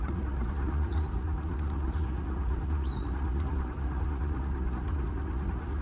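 Steady wind rumble on the microphone and rolling noise of a ride along a path, with a few short high chirps about a half to two and a half seconds in.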